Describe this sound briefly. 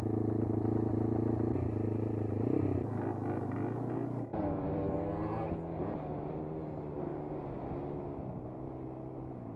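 Dirt bike engine under way on a dirt track, revving up and dropping back again and again as it is ridden through the gears.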